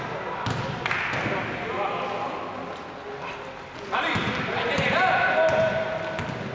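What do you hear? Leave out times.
Basketball bouncing on an indoor court floor during live play, with players and coaches shouting in a large sports hall.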